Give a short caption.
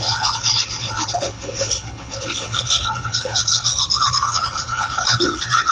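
Manual toothbrushes scrubbing teeth: a faint, scratchy brushing.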